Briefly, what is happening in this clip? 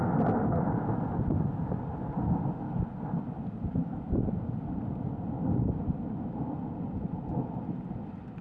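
Thunder rolling from a thunderstorm.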